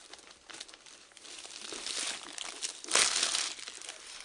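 Clear plastic sleeve crinkling as a rolled diamond painting canvas is handled and pulled out of it, with a louder rustle about three seconds in.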